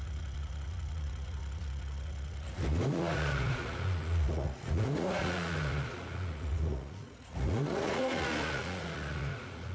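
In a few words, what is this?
car engine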